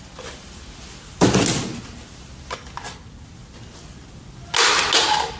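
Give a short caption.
Mantistol LVP-230 9-inch vinyl flooring cutter being worked on vinyl planks.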